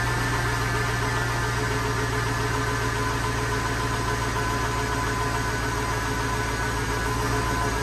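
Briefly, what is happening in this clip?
Chevrolet Avalanche V8 engine idling steadily with a low, even hum, running on a freshly reconnected fuel line that is being checked for leaks.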